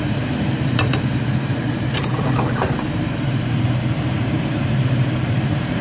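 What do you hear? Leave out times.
A steady low mechanical hum of a kitchen appliance motor.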